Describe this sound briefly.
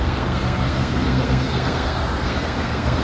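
Diesel locomotive engine running steadily, a low even hum, with faint birdsong above it.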